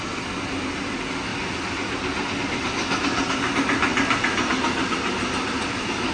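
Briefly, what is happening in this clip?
Freight train behind a Class 189 electric locomotive rolling past.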